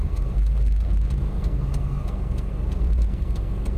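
Steady low rumble of a car's road and engine noise heard inside the cabin while driving, with faint regular ticking about twice a second.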